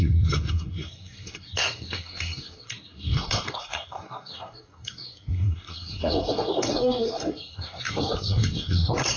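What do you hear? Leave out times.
Birds chirping and chickens clucking around an open-air table, mixed with close-up eating sounds: chewing and the sharp clicks of a spoon against a plate.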